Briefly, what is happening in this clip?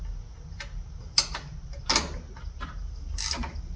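Irregular sharp metallic clicks and taps of a wrench working the mounting bolts of a new electric starter, over a faint steady low hum.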